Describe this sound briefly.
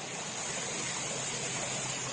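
Steady riverside background noise with an even high-pitched hiss.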